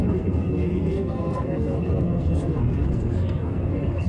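Passenger train running along the track, a steady low rumble heard from inside the carriage, with people talking in the background.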